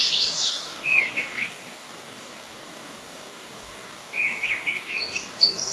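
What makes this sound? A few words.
bird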